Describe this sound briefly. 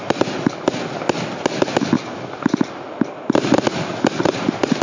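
412-shot compound fireworks cake firing.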